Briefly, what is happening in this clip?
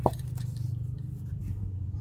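Small plastic clicks and rattles of a coil-on-plug ignition coil and its electrical connector being unclipped and worked off the engine.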